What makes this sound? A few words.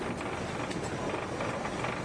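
train whistle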